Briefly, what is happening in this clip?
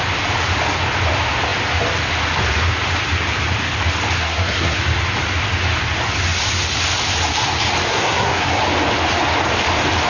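Chunks of meat sizzling in hot oil in a large cast-iron kazan, the first frying stage of plov, as a steady loud hiss over a low hum.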